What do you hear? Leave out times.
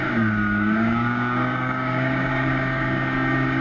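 Electric motor and propeller of a Skywalker FPV plane, heard from its onboard camera.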